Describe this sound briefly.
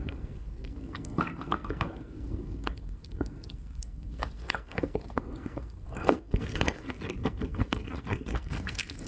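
Close-up eating sounds of cooked king crab: wet chewing of the meat mixed with many short crackling clicks from the shell being broken and the meat pulled out.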